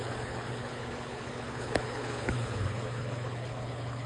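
Steady low hum over faint room hiss, with a sharp click about two seconds in and a softer click half a second later.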